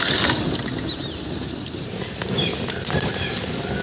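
Small open fire of dry thorny twigs burning, with a soft fluttering of flame and a few sharp crackles about three seconds in.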